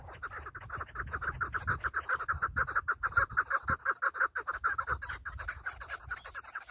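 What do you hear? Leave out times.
Chukar partridges calling.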